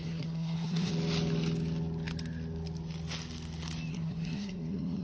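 A steady low hum, with a few faint ticks and rustles of dry leaves.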